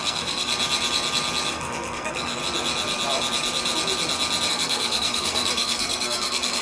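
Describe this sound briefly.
Metal chak-pur sand funnels being rasped, a ridged rod drawn along the grooved tube, making a fast continuous scraping with a faint metallic ring. The rasping vibrates the funnel so a thin stream of coloured sand trickles out onto the mandala. It breaks off briefly a few times.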